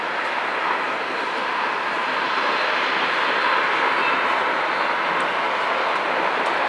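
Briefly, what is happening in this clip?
Bombardier Dash 8 Q400 turboprop airliner's engines running as it rolls slowly along the runway after landing: a steady, even rush of noise.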